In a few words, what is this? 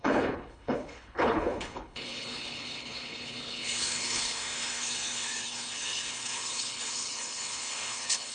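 table saw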